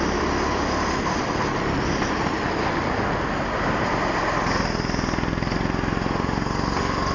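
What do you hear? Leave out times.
A go-kart's engine running under way, its pitch rising and falling with the throttle through the corners of a lap.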